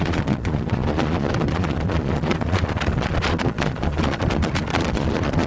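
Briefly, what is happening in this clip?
Wind buffeting the microphone on a Yamaha motorcycle at motorway speed, in loud, irregular gusts over the low drone of the engine and road.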